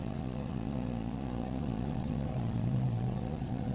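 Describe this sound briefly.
Ferris FW35 hydrostatic walk-behind mower, Kawasaki engine running steadily as it cuts grass.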